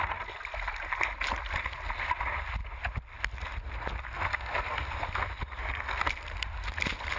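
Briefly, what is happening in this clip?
Ocean whitewater splashing and churning over a waterproof action camera at water level as a surfer paddles through breaking waves, with a steady low rumble underneath.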